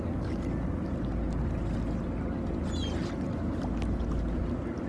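Steady low rumble of a boat's engine under wind and water noise, with a brief high bird call about three seconds in.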